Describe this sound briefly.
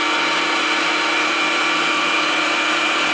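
Bosch electric meat grinder running steadily while grinding tomatoes.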